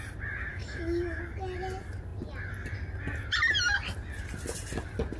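French bulldog puppy yapping in a high pitch: soft, repeated yaps, then one loud sharp yap about three and a half seconds in.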